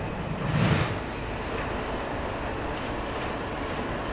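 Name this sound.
freight train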